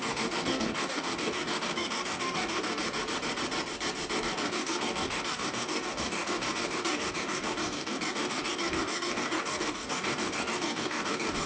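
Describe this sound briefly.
Handheld spirit box (radio-scanning ghost box) sweeping through stations: a loud, continuous scratchy radio static, rapidly and evenly chopped, with faint snatches of broadcast sound now and then.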